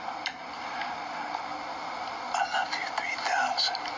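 A single kiss smack about half a second in, then a man whispering softly over a faint steady hiss in the second half.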